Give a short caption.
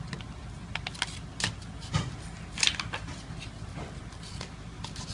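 Clear-glue slime giving irregular sharp, sticky clicks and snaps as it is pulled and scraped off a plastic plate with fingers and a plastic spoon.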